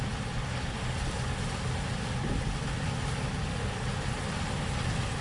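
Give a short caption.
Massey Ferguson IDEAL 7PL combine harvester working in standing wheat: a steady, deep engine and machinery drone with a rushing hiss over it.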